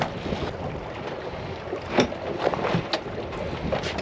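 Wind buffeting the microphone over water noise around a fishing boat on open water, with a few short knocks and clicks.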